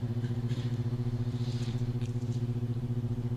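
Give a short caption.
Steady electrical hum from the church's microphone and sound system, one low buzzing tone with higher overtones and a fast flutter, typical of mains interference. A few faint rustles come through it as Bible pages are turned.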